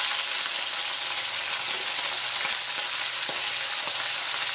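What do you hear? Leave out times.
Pieces of boiled, tender beef (empal) frying in hot oil in a wok.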